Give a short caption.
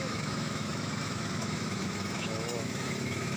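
A small engine running steadily at idle, with faint voices in the background.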